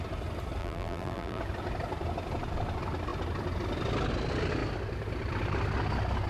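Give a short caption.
English Electric Class 37 diesel locomotive working under power as it approaches hauling passenger coaches: a steady heavy engine note with a high whine that climbs in pitch.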